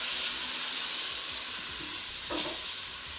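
Ground melon seed paste sizzling steadily in hot oil in a cooking pot as it is stirred with a spoon, with water just added.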